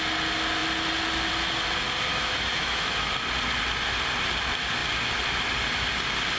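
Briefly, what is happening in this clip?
Open-cockpit race car at racing speed, heard onboard: loud, steady engine noise mixed with wind rushing over the exposed camera. The engine pitch slowly climbs and drops with the throttle and gear changes.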